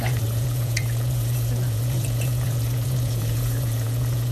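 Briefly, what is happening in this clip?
Water at a rolling boil in a large pot, bubbling steadily over a constant low hum.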